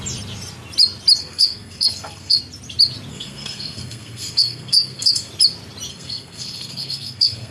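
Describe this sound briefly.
Caged bayeman (siri-siri) songbird calling energetically.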